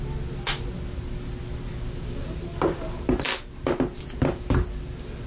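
Hand tools clicking and knocking against the metal parts of a PCP air rifle's action while it is being worked on. One sharp click about half a second in, then a quick run of about six clicks and knocks between two and a half and four and a half seconds in, and a faint metallic ping near the end.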